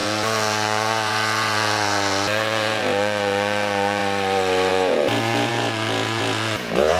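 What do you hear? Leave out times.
Two-stroke chainsaw cutting through a felled log.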